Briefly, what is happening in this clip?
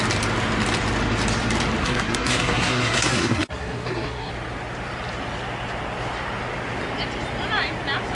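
A steady low mechanical hum, like a vehicle idling, under the crinkle and rustle of plastic grocery bags and food wrappers with scattered small clicks as groceries are repacked.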